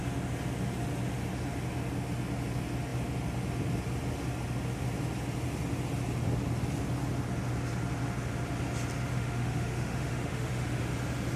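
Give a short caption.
Ship's engines and machinery running with a steady low hum and a few held higher tones, over an even hiss of wind and sea.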